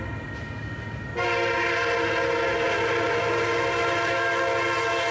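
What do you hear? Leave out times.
Union Pacific diesel freight locomotives sound two blasts on their multi-tone air horn for the grade crossing.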